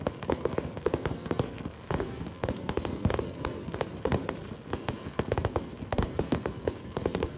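Fireworks going off in a rapid, irregular string of sharp bangs and pops, several a second.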